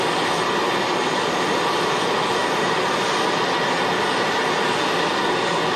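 Propane hand torch burning steadily with an even, constant hiss as its flame heats aluminium plates, bringing them up to temperature so the aluminium brazing wire will flow.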